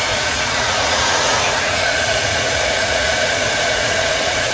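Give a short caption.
Heat gun blowing hot air to shrink heat-shrink tubing over thermocouple wires.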